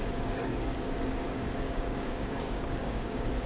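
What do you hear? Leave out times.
Scissors cutting a small patch of polyester linen fabric, with faint snips at irregular moments over a steady background hum.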